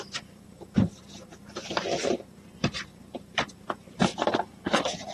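Hands handling a metal card tin and working its lid off: faint scattered clicks and taps, with one sharper knock about a second in and a brief rustle around two seconds in.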